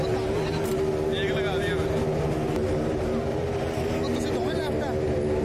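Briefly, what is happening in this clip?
A loud engine running steadily at an almost constant pitch, with voices mixed in.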